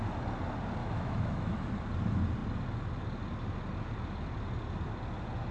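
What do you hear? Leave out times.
Diesel engines of fire trucks running steadily at idle, a low, even engine sound with some outdoor traffic noise over it.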